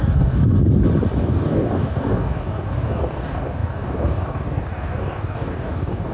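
Small motorcycle engine running steadily as it rides along a dirt track, a low throbbing pulse with wind on the microphone. There is a brief louder swell about half a second in.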